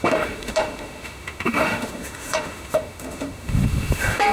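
Scattered metal clicks and knocks from handling and fitting parts of a Weber Spirit II gas grill during assembly, with a louder clatter near the end.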